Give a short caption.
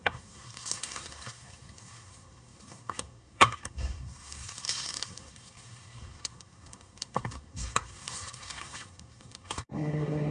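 Slime being worked by hand and spoon.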